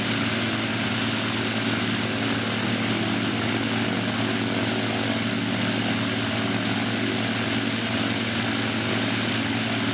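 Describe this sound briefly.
The four Merlin V12 engines of an Avro Lancaster running together with propellers turning, a loud, steady, even drone that neither rises nor falls.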